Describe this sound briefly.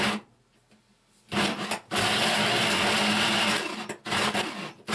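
Electric power drill turning an old adjustable three-blade hole cutter, boring a drain hole through a wooden floor.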